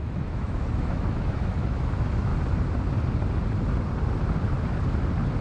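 Steady low rumble of a car driving, with wind buffeting the microphone.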